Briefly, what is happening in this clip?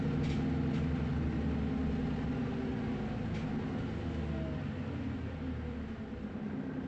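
Mercedes-Benz Citaro O530G articulated bus under way, its diesel engine drone steady.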